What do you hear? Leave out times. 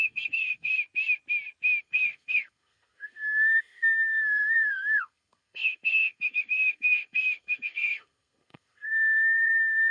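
A person whistling: a quick run of about a dozen short high notes.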